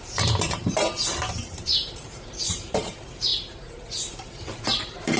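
Chopped tomatoes tipped off a plate into a steel saucepan, with several sharp knocks and clatters of plate and hand against the pan. Small birds chirp faintly in the background.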